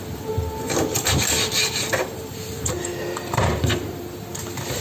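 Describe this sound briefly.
Knife and hands working a salted herring on a wooden cutting board: scraping and rubbing with scattered small clicks, and two sharp knocks on the board.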